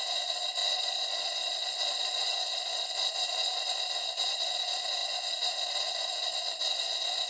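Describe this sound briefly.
Brass chuff pot taking the exhaust of two model steam engines running on compressed air.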